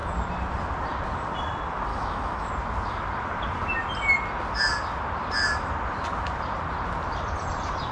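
Birds calling in the trees over a steady outdoor background: scattered short chirps, then two louder calls close together about four and a half seconds in.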